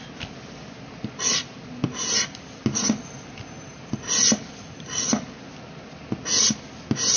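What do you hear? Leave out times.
Scratch-off lottery ticket having its coating scraped off with a scratcher: about seven short rasping strokes, mostly in pairs, with quiet gaps between.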